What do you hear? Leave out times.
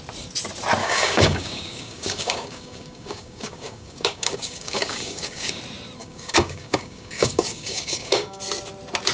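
Irregular plastic clicks and knocks from a Makita UC3541A electric chainsaw's housing and front handle being handled and fitted together by hand.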